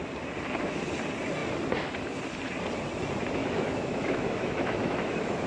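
Wind rushing over a helmet-mounted camera's microphone while mountain biking down a dirt trail, mixed with the steady rumble of the tyres on dirt and a couple of sharp knocks as the bike goes over the ground.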